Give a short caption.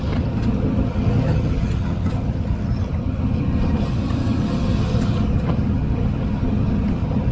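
Excavator engine and hydraulics running steadily, heard from inside the cab, with a held hum under the drone.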